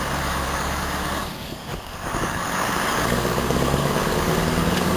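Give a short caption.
Scania R500's 15.6-litre V8 diesel engine heard from inside the cab while driving. Its pitch climbs in steps as it accelerates.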